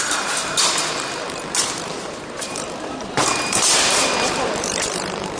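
Épée fencing action: blades clinking and clanging together and feet stamping on the piste, several sharp metallic hits with a ringing tail, the loudest a little past halfway.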